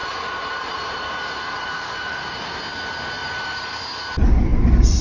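Rail-mounted rotary snow blower running with a steady whine of several held tones. About four seconds in, it cuts sharply to the louder low rumble and hiss of a snow plow train passing close by, pushing through snow.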